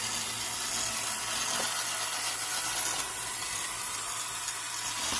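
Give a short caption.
A battery-operated 1950s Line-Mar tin toy television truck running, its small electric motor and gears giving a steady whir over a low hum as they drive the wheels and the rotating cameramen.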